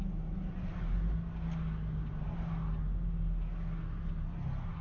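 MAN truck's diesel engine and tyre noise heard from inside the cab while driving, a steady low drone; the engine note dips slightly about four and a half seconds in.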